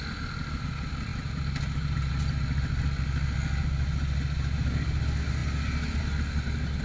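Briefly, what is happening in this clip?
Motorcycle engine running steadily over road traffic noise.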